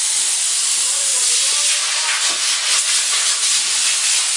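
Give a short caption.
Compressed-air spray gun hissing steadily as it sprays primer onto the bare sheet-metal floor of a car's trunk.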